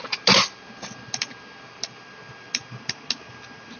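Computer keyboard being typed on, with one firmer keystroke about half a second in and then a handful of light, scattered key or mouse clicks.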